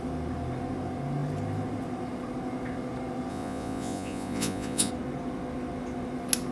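Steady machine hum with three sharp metal clicks in the second half, from a chuck key working the jaws of a four-jaw lathe chuck while the part is trued against a dial indicator.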